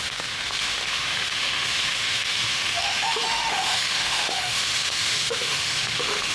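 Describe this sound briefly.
Duck eggs and ovaries sizzling in hot oil in a frying pan.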